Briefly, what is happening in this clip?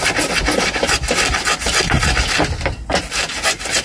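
Wood being shaped by hand with an abrasive tool.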